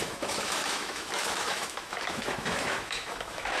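Plastic snack bags crinkling and rustling as they are handled, in irregular bursts.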